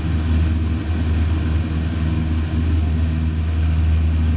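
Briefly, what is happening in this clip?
Light single-engine piston aircraft's engine and propeller droning steadily at constant power, heard from inside the cockpit.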